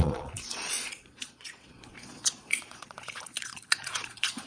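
Close-miked eating of steamed rice and spicy soup from a spoon: a short, strong puff of breath at the start, then wet chewing with many quick lip-smacking clicks.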